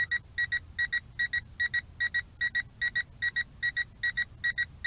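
Potensic D58 drone remote controller beeping a really quick warning: short, high double beeps, about three pairs a second. The pilot takes it for the warning that the drone's battery is getting low.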